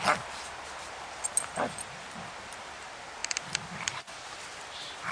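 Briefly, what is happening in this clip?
Labrador retrievers play-fighting, giving a few short barks and yips.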